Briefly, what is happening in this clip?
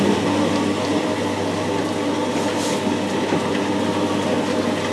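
Lecture-hall vertical sliding whiteboard panels moving on their tracks: a steady mechanical hum and rumble.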